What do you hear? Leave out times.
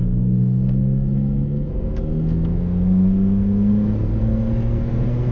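Nissan Stagea M35's engine heard from inside the cabin while driving.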